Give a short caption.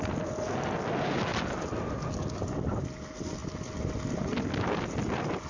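Fiik Big Daddy electric skateboard riding over a rough dirt trail: a continuous loud rumble of the wheels on the ground with wind buffeting the microphone, and a thin steady whine from the electric drive.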